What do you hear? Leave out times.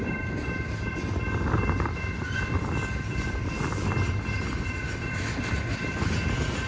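Freight train rolling past.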